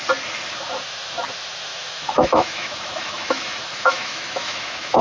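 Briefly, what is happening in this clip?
Wooden spatula stirring pork pieces with garlic and onion in a stainless steel pan, giving scattered knocks and scrapes against the metal over a faint steady hiss.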